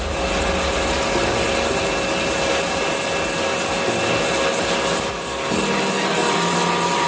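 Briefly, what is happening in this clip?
Tractor-mounted hydraulic stump auger boring into a tree stump, grinding the wood into chips, over a steady machine whine. The sound shifts abruptly a few times.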